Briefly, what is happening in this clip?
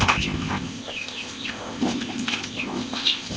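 Chickens clucking and chirping, with many short high chirps throughout. Close by there are a few knocks and rustles of handling at the table.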